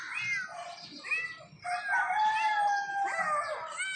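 Kittens mewing: short high calls about half a second and one and a half seconds in, then a long drawn-out call lasting over a second, and another short call near the end.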